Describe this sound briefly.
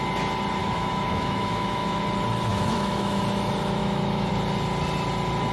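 DECKEL MAHO DMU 50 evolution vertical machining center running under power, its spindle drive giving a steady low hum with a constant higher whine over it.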